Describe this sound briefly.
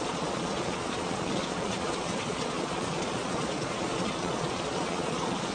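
Steady, even rain falling on a wet, hard outdoor surface, the many small drop impacts blending into a continuous hiss.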